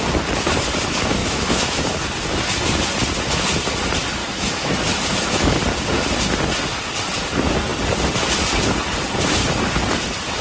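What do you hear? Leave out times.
Passenger train running at speed on the track: a steady rush of wheel-on-rail and wind noise, broken by a few sharper knocks.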